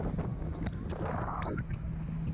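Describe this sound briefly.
Heavy wind buffeting the microphone and water rushing past an inflatable banana boat towed at speed over the sea, with a steady low hum underneath.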